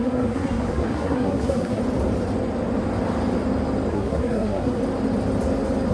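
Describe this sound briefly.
City transit bus under way, heard from inside the passenger cabin: the engine and drivetrain run steadily under a constant rumble of road and tyre noise, with a faint whine that drifts slowly in pitch.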